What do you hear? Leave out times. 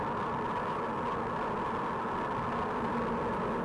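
Steady wind and road noise on a bicycle-mounted camera's microphone while riding along a road.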